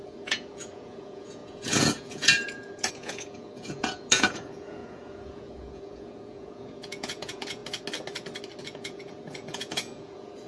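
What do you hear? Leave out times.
Stick welding steel: metal pieces clink and knock as they are set in place.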